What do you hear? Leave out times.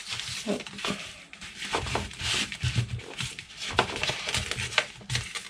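Paper label being peeled and torn off a roll of vintage wallpaper, with paper rustling and crinkling as the roll is handled.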